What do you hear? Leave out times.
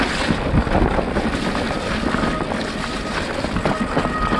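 Mountain bike ridden down a wet trail in the rain: a steady noise of tyres on wet ground and wind on the camera.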